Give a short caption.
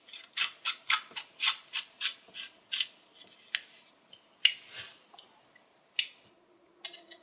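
Small brass binocular parts handled and screwed together by hand: quick light metallic clicks and scrapes, coming in clusters with short pauses.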